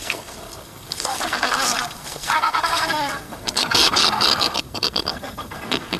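Snow petrels calling at a rock-crevice nest: two harsh, chattering calls about a second long each, then a louder, rasping call around four seconds in.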